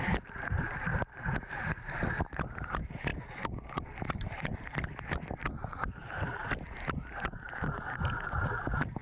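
Water sloshing and splashing in a washing machine drum as the laundry tumbles, heard from a camera tumbling along with the load. Frequent sharp knocks run through it from about half a second in until shortly before the end.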